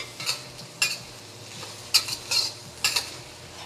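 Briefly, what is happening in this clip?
Chopped onion, ginger, garlic and green-onion whites sizzling in hot oil in a carbon steel wok.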